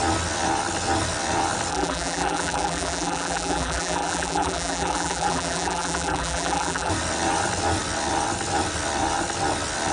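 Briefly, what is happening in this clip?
Foster Victoria vintage circular sock machine being hand-cranked round and round, knitting plain rows for the foot of a sock.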